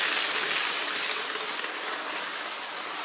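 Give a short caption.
N-scale model locomotives running on the layout: a steady whir of small electric motors over a hiss of wheels on track that swells and fades as trains pass.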